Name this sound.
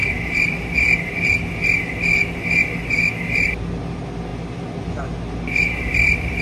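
cricket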